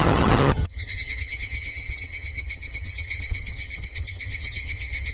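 A loud low rushing noise for about a second, cut off abruptly, then steady high insect chirring, which stops suddenly near the end.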